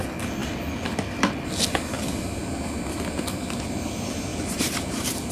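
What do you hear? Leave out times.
A camera's cardboard box and its paper inserts being opened and handled: a few light paper rustles and taps scattered over a steady background noise.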